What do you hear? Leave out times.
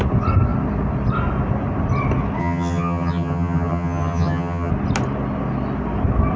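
Laptop keyboard keys tapped now and then, faint clicks over a steady low rumble and hum of background noise.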